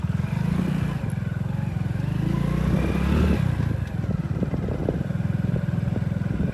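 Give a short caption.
Small single-cylinder four-stroke commuter motorcycle engine (Hero Splendor/Passion class) running steadily while under way at low speed.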